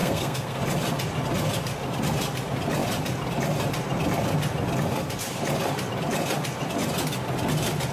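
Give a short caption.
SIG FD100 automatic butter/margarine packing and wrapping machine running in production, its wrapping mechanism clacking in a fast, even rhythm over a steady mechanical hum.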